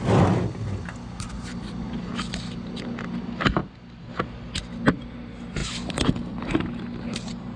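Paint-mixing gear being handled: a string of sharp clicks and knocks from a plastic mixing cup, stir stick and paint cans being moved and set down, over a low steady hum, with a brief rushing noise about half a second in.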